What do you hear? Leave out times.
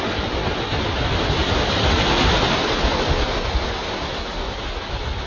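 Small waves washing onto a sandy beach.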